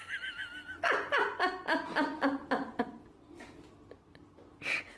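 A person laughing: a short warbling high-pitched cry, then a run of quick laughing bursts, about four a second, lasting about two seconds, and one more short burst near the end.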